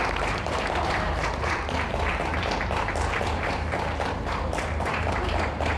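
Ringside audience applauding, a dense patter of many hands clapping that dies away near the end.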